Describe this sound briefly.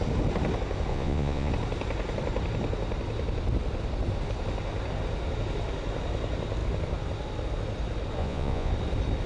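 Boeing CH-47 Chinook tandem-rotor helicopter's rotors and engines running, a steady, loud noise.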